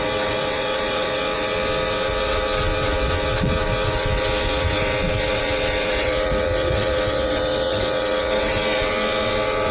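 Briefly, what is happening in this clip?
Electric hair clippers running with a steady buzz as they are worked over the back of a short haircut, blending out the line of a fade.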